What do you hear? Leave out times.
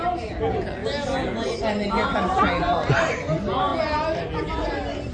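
Group chatter: several women talking at once, their voices overlapping so that no single line of words stands out.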